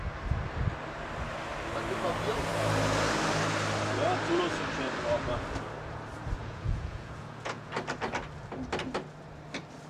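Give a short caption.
A road vehicle passing by.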